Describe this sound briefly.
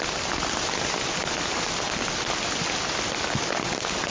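Rain falling on a tent flysheet.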